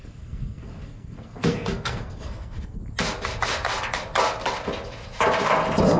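Stainless crab tongs knocking and scraping against a wire ring crab net on wooden dock planks as a blue crab is grabbed out of it: a run of knocks and rattles, busiest in the second half.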